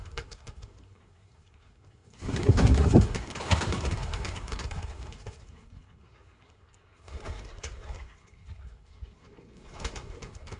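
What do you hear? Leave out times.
Tippler pigeons cooing, with several louder noisy bursts among them.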